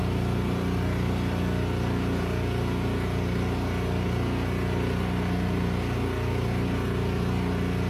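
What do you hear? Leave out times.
Small motorboat's engine running steadily under way, with hiss from wind and water.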